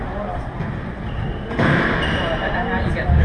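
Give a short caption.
Squash rally.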